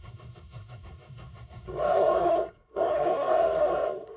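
Steam locomotive: rapid chuffing at about five beats a second, then the steam whistle blows three times, one short blast and two longer ones, sounding several notes at once.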